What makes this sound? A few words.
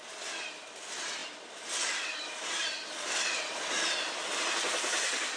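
freight train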